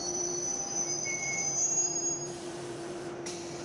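JR 183 series electric train standing at the platform while it is uncoupled: a steady electrical hum with a high whine from the train's equipment. The whine stops about two and a half seconds in and a short hiss takes its place.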